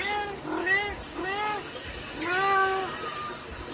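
A medium Persian cat meowing repeatedly, begging for food: four meows in quick succession, the fourth drawn out longer, with another starting at the very end.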